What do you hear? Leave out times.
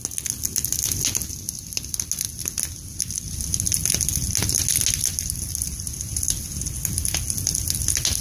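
Log campfire burning, with irregular sharp crackles and pops from the burning wood.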